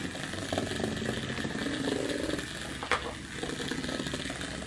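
Small electric motor of a HexBug Mouse robotic cat toy buzzing as it runs, with a sharp click about three seconds in.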